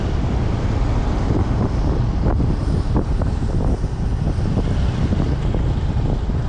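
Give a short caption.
A moving vehicle: a steady low rumble of road and engine noise.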